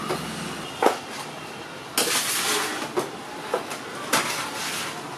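Metal baking trays clanking and scraping as they are handled and slid into a bakery oven: several sharp knocks, with a scrape lasting about a second a little over one and a half seconds in.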